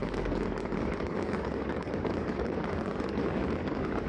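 Fireworks display going off in a dense, continuous barrage of bangs and crackling, with no break.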